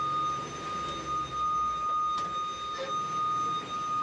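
Old Ford F900 fire truck's gasoline engine running as it drives, heard from inside the cab, with one steady high-pitched tone held throughout.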